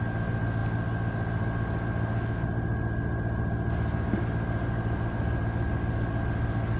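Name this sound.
motor hum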